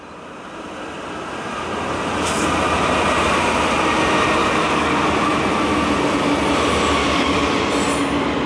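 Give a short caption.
Diesel freight locomotive's air horn sounding a short blast.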